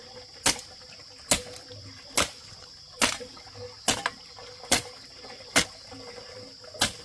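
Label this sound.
hand tool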